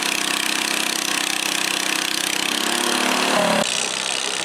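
Garden tractor engine running under load as it drags a weight-transfer sled, its pitch climbing about three seconds in. The engine sound cuts off abruptly less than a second later, giving way to a duller steady noise.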